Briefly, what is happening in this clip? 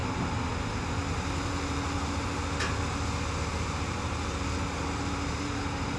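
Hyundai crawler excavator's diesel engine running steadily under load as it digs, with other excavators and a bulldozer working behind it. A few sharp knocks sound now and then.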